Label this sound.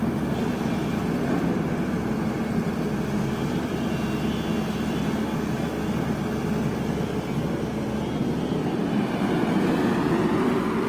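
excavator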